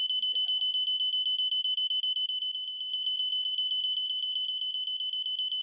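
Gentex 710CC photoelectric smoke detector's piezo horn sounding a loud, piercing, steady high-pitched tone with a fast flutter while its test button is held down. The alarm sounds on test, a sign that the unit still works.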